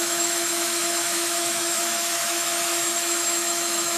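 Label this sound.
CNC spindle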